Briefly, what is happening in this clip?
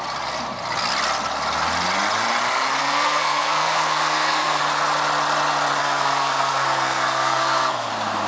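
Off-road trial 4x4's engine revving hard in surges as it climbs a rocky slope.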